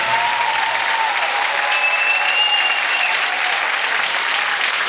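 Large audience applauding as the final held chord of the orchestra dies away in the first second. A single held whistle rises over the clapping about two seconds in.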